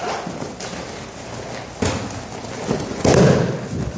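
Bodies thudding onto padded mats as attackers are thrown and take their falls, with feet pounding across the mat. There is a heavy thud about two seconds in, and the loudest impact comes about three and a quarter seconds in.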